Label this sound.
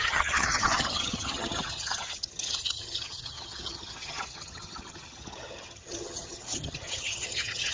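garden hose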